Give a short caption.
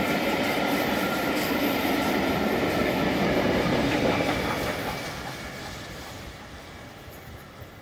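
LMS Black 5 two-cylinder 4-6-0 steam locomotive working hard up a gradient with a passenger train.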